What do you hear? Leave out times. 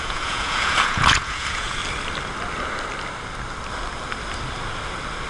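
Breaking surf and churning water heard at water level.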